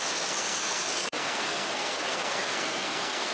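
Steady rushing of running water, like a waterfall or stream, which drops out for an instant about a second in.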